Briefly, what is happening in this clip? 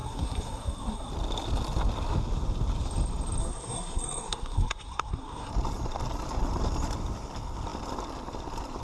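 Mountain bike being ridden over a rough dirt singletrack: knobby tyres rumbling over the ground with knocks and rattles from the bike as it hits bumps and rocks, under wind buffeting on the camera microphone.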